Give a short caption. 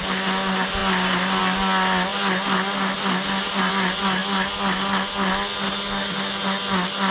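Makita cordless string trimmer spinning at a steady high whine while edging grass along a concrete path edge.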